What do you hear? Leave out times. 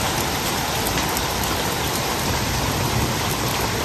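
Pouring rain falling steadily during a thunderstorm.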